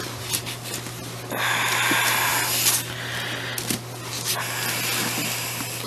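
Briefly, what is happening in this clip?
Cloth rustling and handling sounds as pants are pulled onto a vinyl reborn doll and its clothes are adjusted.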